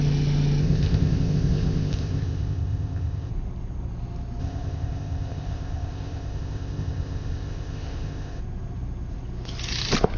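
Fishing boat's engine running with a steady low rumble; a steady hum over it cuts off about two and a half seconds in. Near the end come a couple of sharp knocks, then a wavering higher whine.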